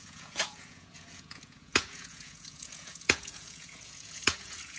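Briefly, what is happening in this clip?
Water running from an outdoor tap as tubers are washed under it.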